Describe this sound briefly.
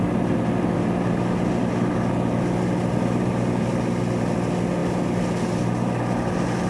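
Cessna 182T's six-cylinder Lycoming IO-540 engine and propeller droning steadily, heard inside the cabin, under a steady hiss of heavy rain on the airframe.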